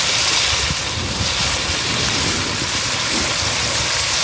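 Chicken masala frying in oil in a metal wok over a wood fire: a steady sizzle.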